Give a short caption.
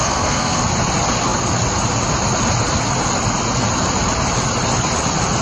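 Steady late-summer chorus of crickets and other insects.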